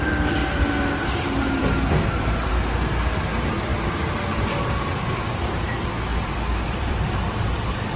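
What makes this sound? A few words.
electric train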